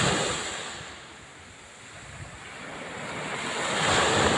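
Small waves washing up onto a sandy beach, the surf swelling twice: just after the start and again about three and a half seconds in.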